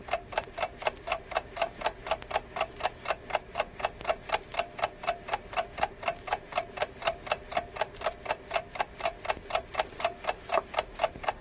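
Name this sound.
ticking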